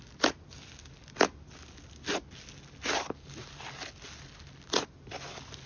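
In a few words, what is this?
slime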